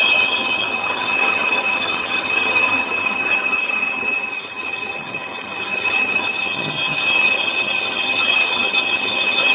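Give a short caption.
Lathe turning a truck brake drum, the boring tool cutting the inside of the drum with a steady high-pitched whine over the machine's running noise.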